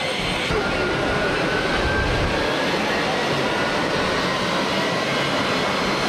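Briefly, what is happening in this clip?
Air Force One's jet engines running.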